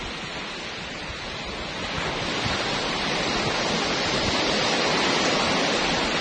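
Surf breaking on the beach: a wave swells up about two seconds in, is loudest a little after the middle, then washes back and eases near the end.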